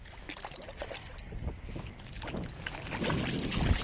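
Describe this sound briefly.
Wind rumbling on the microphone, with small water splashes from a hooked crappie thrashing at the surface beside a kayak.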